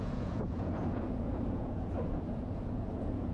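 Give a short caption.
Steady low rumble of a docked ferry's engines running.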